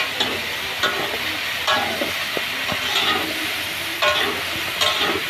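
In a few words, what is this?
frying pan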